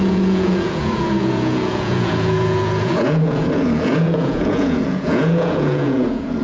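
Lamborghini Sián FKP37's 6.5-litre V12 revving through its exhausts. It is held at a raised rev early on, then blipped in quick rises and falls about once a second.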